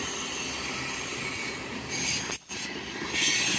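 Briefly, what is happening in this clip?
Freight cars of a loaded trash train rolling past close by: a continuous rumble of steel wheels on rail, with high-pitched wheel squeal coming and going over it and some clickety-clack of wheels over rail joints.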